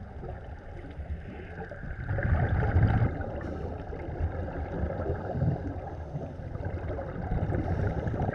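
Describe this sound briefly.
Scuba divers breathing through their regulators underwater.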